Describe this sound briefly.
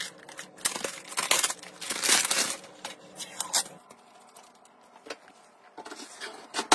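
Close-up handling sounds of PC parts: rapid clicks and snips of flush cutters trimming plastic cable ties, taps of hardware, and crinkling of plastic packaging, over a faint steady tone.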